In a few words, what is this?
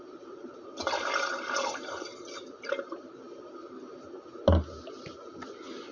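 pouring water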